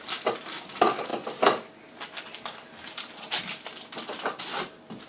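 Foil milk sachets crinkling and rustling as they are handled and put back into a cardboard canister, with small plastic clicks and clatter. An irregular run of crackles and knocks, the loudest two clacks about a second and one and a half seconds in.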